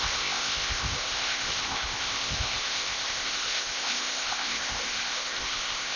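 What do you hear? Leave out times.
Waterfall rushing with a steady roar of falling water.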